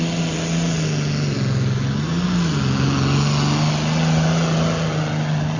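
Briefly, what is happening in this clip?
Diesel engine of a John Deere Super Farm pulling tractor at full power under load during a pull.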